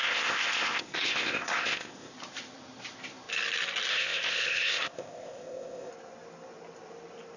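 Ice cubes clinking and rattling against a glass as a glass straw stirs a fizzy kiwi drink, for about the first two seconds. A short hiss follows about three and a half seconds in, then only faint room hum.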